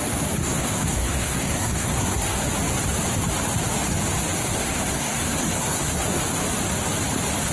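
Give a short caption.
Swollen, flooded creek rushing steadily, its fast floodwater churning over rocks in one continuous rush.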